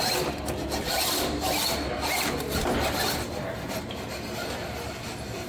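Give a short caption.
RC rock crawler scraping and grinding over rock and wood.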